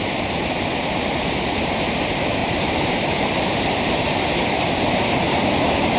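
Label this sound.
floodwater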